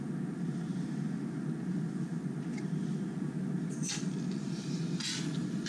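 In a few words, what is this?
aerosol can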